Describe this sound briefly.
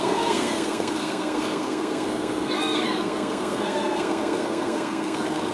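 Very young Ragdoll kittens mewing: about six short, thin, high-pitched mews scattered through.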